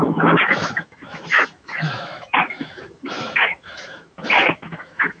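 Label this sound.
breathing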